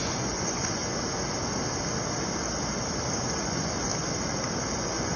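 High-pitched insect trill, a steady and rapid even pulsing that goes on without a break. It comes from an unseen insect in the surroundings, not from the trig in view, which is a female and does not sing.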